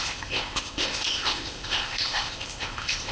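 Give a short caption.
Close-miked eating of boiled bamboo shoot.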